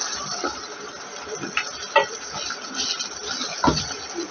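Wooden spatula stirring a thick masala gravy in a stainless steel pot, with a few light knocks and scrapes against the pot. Under it the gravy sizzles and bubbles steadily as it is cooked down to a dry consistency.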